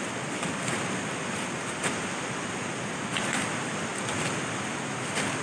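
Steady rush of a flowing river, with a few short sharp knocks over it, the loudest a quick double knock just past halfway, from a stick being worked into leaf-littered ground.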